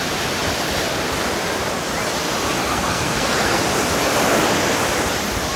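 Waves of the rough Sea of Azov breaking and washing up a sandy beach: a steady rushing surf, with wind buffeting the microphone.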